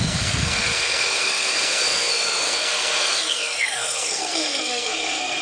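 12-inch Ryobi sliding compound miter saw starting up with a rising whine, running at full speed while it is brought down through a wooden board, then switched off about three seconds in, its whine falling in pitch as the blade spins down.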